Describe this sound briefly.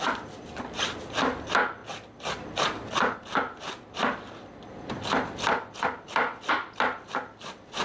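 Kitchen knife shredding a head of green cabbage on a wooden cutting board.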